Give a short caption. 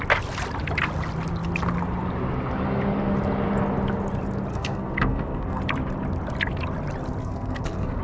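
Paddling a stand-up paddleboard on a river: steady water swishing and lapping, with frequent short sharp splashes and knocks from the paddle strokes.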